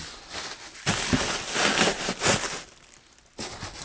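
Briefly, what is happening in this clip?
Bubble wrap crinkling and rustling as it is handled, with irregular crackles and small knocks, and a couple of brief pauses.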